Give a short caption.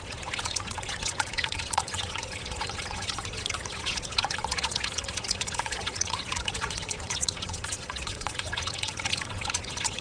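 Water from a slipway pond filter's outlet trickling and splashing steadily into a small raised goldfish pond.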